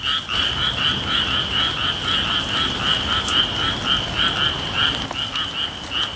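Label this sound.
frog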